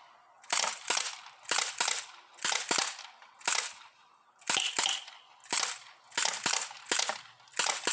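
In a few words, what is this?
air rifle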